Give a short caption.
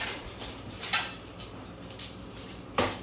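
Cookware and utensils clattering: a handful of separate knocks of a spoon or lid against a pot while the cooking noodles are checked.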